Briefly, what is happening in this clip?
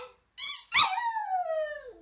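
A Lhasa Apso howls along with a rubber squeaky toy being squeezed.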